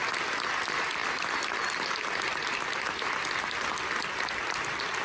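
Audience applauding steadily after a concert band performance, a dense, unbroken clatter of clapping hands.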